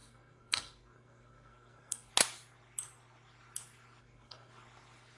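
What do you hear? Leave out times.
Computer mouse clicking sharply about a dozen times at irregular intervals, with a faint steady electrical hum underneath.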